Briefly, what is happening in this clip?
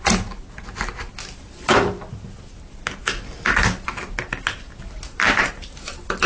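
Scattered quiet clicks and taps of a plastic cordless drill being taken apart by hand: a screwdriver turning out the housing screws, and small screws and plastic parts set down on a wooden tabletop.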